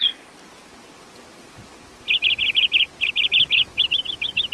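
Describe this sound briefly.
Small birds calling.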